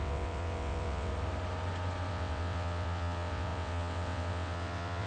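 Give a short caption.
Jet engine running on a test stand, heard from the control room as a steady deep drone with several steady tones over a hiss.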